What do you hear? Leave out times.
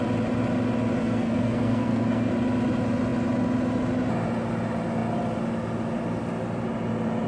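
John Deere 2266 combine harvester's diesel engine running steadily, its hum dipping and rising slightly in pitch a few times, as the machine sits bogged in mud under tow.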